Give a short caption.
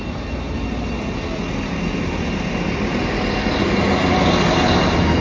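Rail vehicle running on track with its wheels squealing in sliding high tones over a low rumble, growing steadily louder as it comes closer.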